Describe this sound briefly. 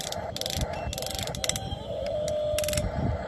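Electric drive motors of a 1/16-scale, 17-channel Double E RC excavator whirring as the boom, arm and bucket move, digging dirt and swinging over to a dump truck.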